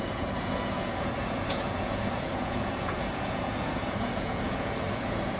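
Steady mechanical hum and rush of kitchen background noise, with one faint light tap about one and a half seconds in.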